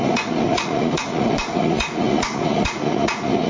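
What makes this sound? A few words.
hammer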